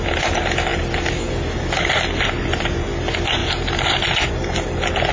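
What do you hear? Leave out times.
A plastic 4x4x4 Rubik's Revenge cube being turned by hand through a move sequence, its layers clicking and clacking in short, irregular runs.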